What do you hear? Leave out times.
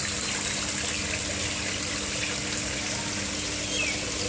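Koi pond water running and trickling steadily, with a steady low hum underneath.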